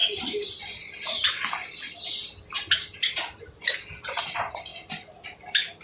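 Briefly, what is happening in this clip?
White Java sparrows feeding at a tub of soft food.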